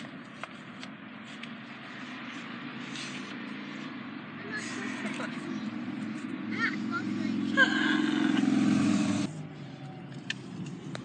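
Rumble of a car's engine and road noise heard inside the cabin, growing louder over several seconds and then cutting off suddenly about nine and a half seconds in, with a man and a woman laughing.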